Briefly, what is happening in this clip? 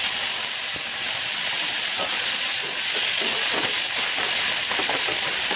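Paneer cubes sizzling as they fry in oil and butter in a kadai, a steady hiss.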